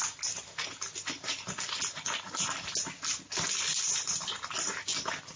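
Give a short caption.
Spatula stirring and scraping wet semolina (rava) upma in a pan as the hot water is worked in: soft, irregular scrapes and clicks.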